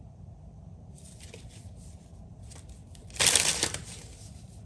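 Tarot cards being shuffled and handled: soft scattered card clicks, then a brief louder riffle of the deck about three and a half seconds in.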